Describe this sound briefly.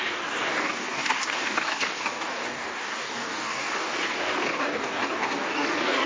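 Mountain bike rolling fast down a dirt trail: a steady rush of knobby tyres on dirt and loose gravel mixed with wind, with scattered sharp clicks and rattles from the bike.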